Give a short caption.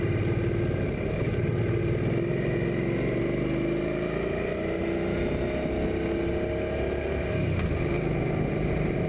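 Suzuki M800's V-twin engine running steadily on the move.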